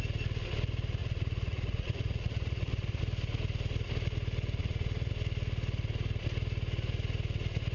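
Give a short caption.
Motorcycle engine idling steadily at a standstill, a continuous low rumble.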